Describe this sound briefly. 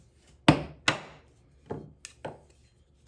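Hand tools being handled and knocked in workshop work.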